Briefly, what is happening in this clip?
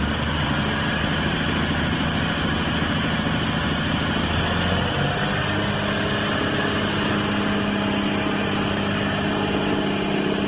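1997 Peterbilt concrete mixer truck's diesel engine running while the hydraulically driven drum turns and is switched from one direction to the other.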